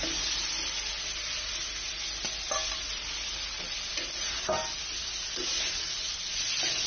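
Fried carrot and potato pieces sizzling in spice paste in a metal karahi as a metal spatula stirs them, with a few clinks of the spatula on the pan, the sharpest about halfway through.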